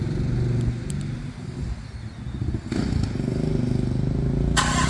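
2016 Ram 2500's 6.7-litre Cummins turbo diesel starting on remote start and running at a low idle.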